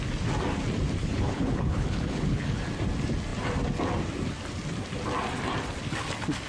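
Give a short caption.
Komatsu crawler excavator's diesel engine running under load as its bucket digs into loose rock, with a steady rumble and wind noise on the microphone.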